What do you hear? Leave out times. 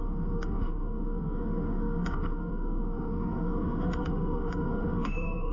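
Bicycle ride beside a busy road: a steady loud rumble of car traffic and rolling noise, with frequent small clicks and rattles from the bike as it rolls over the paving stones.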